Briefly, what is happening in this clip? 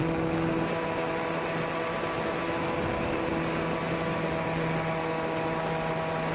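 O.S. .40 glow engine of an RC model plane running hard for takeoff and climb, heard from a camera mounted on the airframe.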